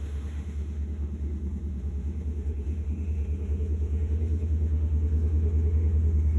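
Chevrolet 396 big-block V8 of a 1966 Chevy C10 running with a steady, rapidly pulsing rumble, just started after sitting about four years. It grows gradually louder toward the end.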